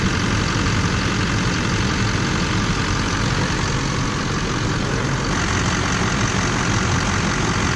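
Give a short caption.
Pickup truck engine idling steadily.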